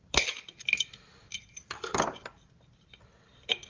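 Sharp metal clinks and scrapes of a small screwdriver working against the cast metal end bell of a fan motor as the bearing retainer is pried loose and lifted out. The strongest clink comes about a third of a second in, with a cluster about two seconds in and one more near the end.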